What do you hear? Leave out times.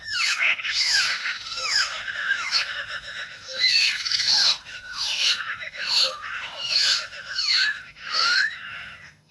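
A flock of laughingthrushes (poksay) calling together.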